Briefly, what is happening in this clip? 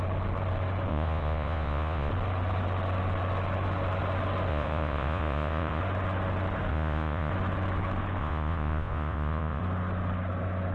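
John Deere 7710's 8.1-litre six-cylinder diesel engine running loud and steady at an unchanging pitch as the tractor pulls a reversible plough deep through the soil.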